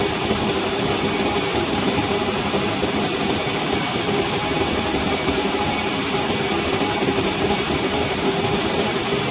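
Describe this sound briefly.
Large engine lathe turning a 1.4301 (304) stainless steel pipe, its tool cutting along the spinning workpiece.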